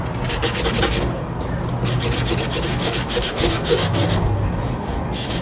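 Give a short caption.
Felt-tip marker scribbling back and forth on paper while colouring in.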